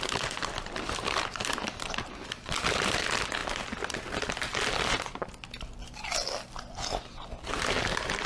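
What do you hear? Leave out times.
Close-miked crunching and chewing of Ruffles ridged potato chips, coming in bouts with quieter spells between bites.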